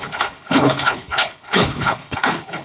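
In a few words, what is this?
electrical box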